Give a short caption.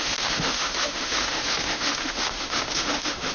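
A large knife chopping at the base of bamboo, with repeated knocks among the dry crackling and rustling of dead leaves and stems.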